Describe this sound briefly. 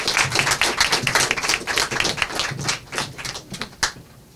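Audience applauding.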